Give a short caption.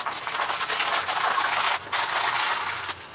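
Pencil rubbed back and forth over paper laid on the underside of a milling-machine vise, making a rubbing of the vise's base.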